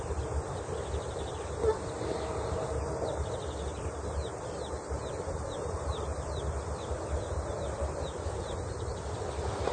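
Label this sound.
ambient noise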